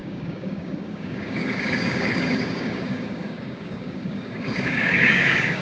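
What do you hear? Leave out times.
Automatic car wash machinery heard from inside the car through the closed window: a steady low rumble.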